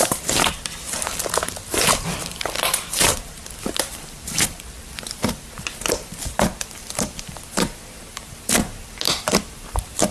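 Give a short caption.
Thick purple slime being squeezed, pressed and poked by hands, giving irregular crackling clicks and pops.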